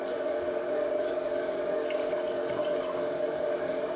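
ERWEKA DRT chewing gum tester running, a steady machine hum from its jaw drive and water circulation, with faint splashes of the liquid medium in the glass test cell.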